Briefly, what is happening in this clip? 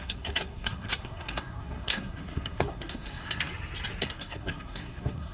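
Hands fitting parts onto a paddock stand's tube on a wooden table: a string of small clicks, taps and knocks.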